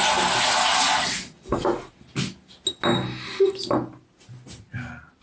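Kitchen handling sounds: a steady rushing hiss for about a second and a half that stops abruptly, then scattered clinks and knocks of dishes and utensils.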